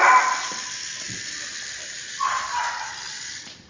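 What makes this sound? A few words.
dog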